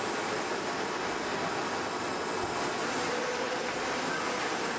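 TS2513 UV flatbed printer running as it prints: a steady, even rushing machine noise from the moving print carriage and the running machine.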